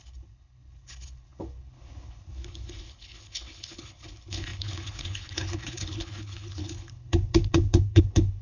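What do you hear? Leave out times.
Metal balloon whisk working soft butter in a glass bowl.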